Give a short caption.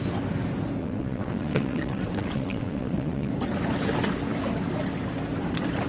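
Boat engine running at a steady low speed, a constant hum, with wind and water noise over it.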